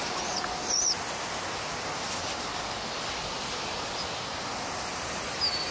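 Steady outdoor noise with wind, and a few short, high chirps about half a second in and again near the end.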